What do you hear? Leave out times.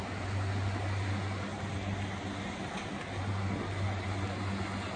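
A steady low engine hum that swells and fades slightly, over outdoor background noise.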